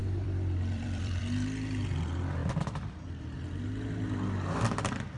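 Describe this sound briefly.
The engine of a Batmobile Tumbler replica runs with a deep rumble and is revved in several blips, its pitch rising and falling.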